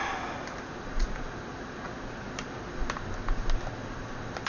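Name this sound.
screws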